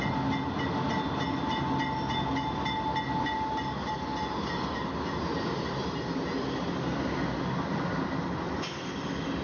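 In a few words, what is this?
freight train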